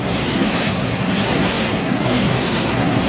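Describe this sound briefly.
Burmeister & Wain eight-cylinder two-stroke diesel engine running.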